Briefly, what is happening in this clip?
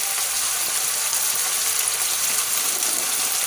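Corned beef and garlic frying in oil in a pan, giving a steady sizzle.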